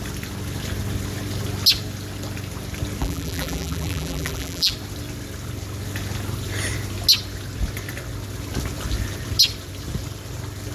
Sound effects > Animals
BIRDSong-Samsung Galaxy Smartphone, CU Northern Mockingbird, Single Chirps, Multiple Times Nicholas Judy TDC
A single northern mockingbird chirps multiple times. Recorded in Orlando, Florida.
arkansas, chirp, florida, mississippi, multiple, northern-mockingbird, orlando, Phone-recording, tennessee, texas